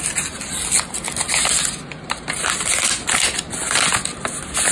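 Paper leaflet being unfolded by hand, with irregular crinkling and crackling of the paper. A few sharper crackles come in the middle.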